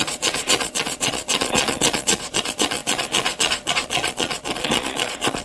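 A coin scraping rapidly back and forth over the scratch-off coating of a paper card, in a fast, even run of strokes, several a second.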